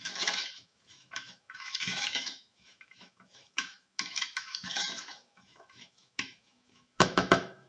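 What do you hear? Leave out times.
A fork stirring wet chopped vegetables and tuna in a plastic bowl.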